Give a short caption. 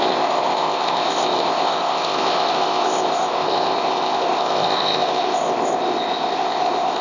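John Deere 5045D tractor's three-cylinder diesel engine running steadily as it works through wet paddy mud on half-cage wheels. Faint, short, high-pitched chirps recur over it.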